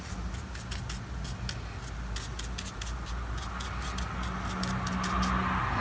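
A fine watercolour brush flicking quick short strokes across paper, a faint run of light scratchy ticks.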